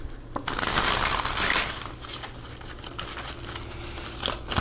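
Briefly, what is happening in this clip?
Deck of tarot cards being shuffled and handled by hand.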